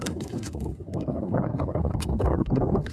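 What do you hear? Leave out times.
A hand slate cutter trimming a roofing slate: a rapid, irregular run of sharp crunching clicks as the blades bite through the slate edge, over a steady low rumble.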